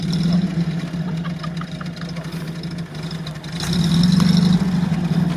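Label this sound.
car engine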